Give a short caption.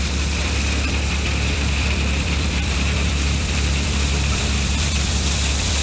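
Gravel pouring from an excavator bucket down into a steel trench box.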